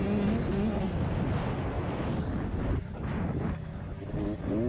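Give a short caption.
Small two-stroke motocross bike engine revving hard, its pitch climbing and dropping again and again as the rider works the throttle and gears, with wind rushing over the onboard microphone.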